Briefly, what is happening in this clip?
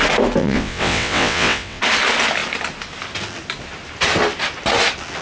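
Unboxing noise: an irregular series of knocks, scrapes and rustles as a soundbar is shifted on a table and a cardboard box and its packing are handled.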